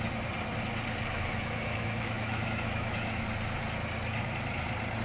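Outrigger fishing boat's engine running steadily at low trolling speed, with a steady rush of water and wind over it.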